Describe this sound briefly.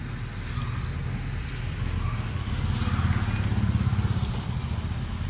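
Water from a garden hose splashing into the soil of plastic grow bags.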